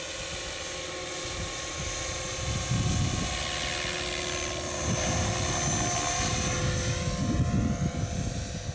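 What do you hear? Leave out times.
Scale RC model helicopter (MD500D) in flight.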